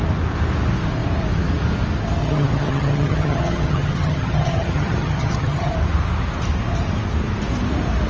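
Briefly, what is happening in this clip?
Steady low rumble of road traffic.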